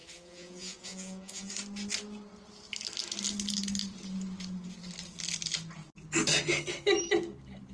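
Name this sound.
latex prosthetic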